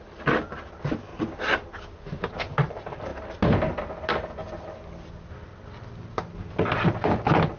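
Hard plastic taps and knocks as a plastic cutting board is handled on the lid of a BougeRV portable fridge-cooler, with a sharper clunk about halfway through.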